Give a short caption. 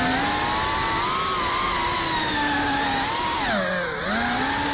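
FPV racing quadcopter's brushless motors and propellers whining loudly, the pitch rising and falling with throttle.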